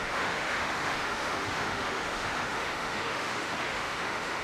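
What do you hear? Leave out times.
Concert audience applauding.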